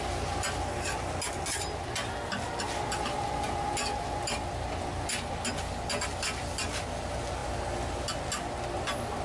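Metal spatulas clicking and scraping against a flat griddle while stir-frying blood sausage and vegetables: irregular sharp clicks over a steady low hum.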